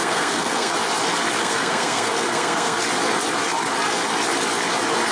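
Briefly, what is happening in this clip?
Heavy rain pouring down steadily.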